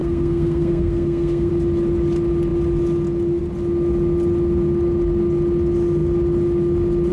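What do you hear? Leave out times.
Airbus A320 jet engines at taxi power heard inside the cabin: a steady drone with one strong constant tone over a low rumble.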